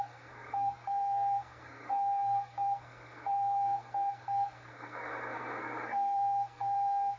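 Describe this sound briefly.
Slow Morse code (CW) from experimental station WI2XJP received on shortwave: a single steady beat tone keyed in dots and dashes at about 7 or 8 words per minute, over receiver hiss and a low hum. It repeats its call sign and locator over and over, which seems like some kind of automatic transmission.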